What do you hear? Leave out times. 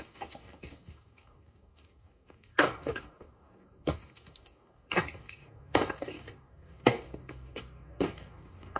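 Split firewood logs thrown one by one onto a woodpile, each landing with a sharp wooden knock against the other logs.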